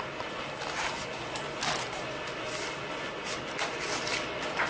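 A hardcover picture book being handled and its pages turned: soft paper handling with one sharp knock about two seconds in and a couple of fainter clicks near the end.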